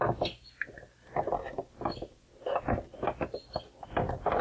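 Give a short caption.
Plastic handling noise from the 1988 G.I. Joe Cobra BUGG toy: needle-nose pliers pinching the tire's plastic retaining clips while the plastic tire is wiggled on its axle, giving scattered clicks and rubbing.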